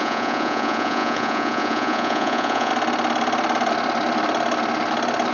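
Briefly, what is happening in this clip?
Movie projector running: a steady mechanical whirr with a fixed set of tones that does not change.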